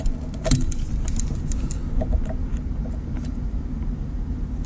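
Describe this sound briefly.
Locking pliers clamped on a sheared bolt stub in an engine-mount boss of a Jeep 4.0 inline-six block, worked back and forth with irregular metallic clicks and scrapes as the jaws grip and slip: an attempt to back out a broken bolt. A steady low hum runs underneath.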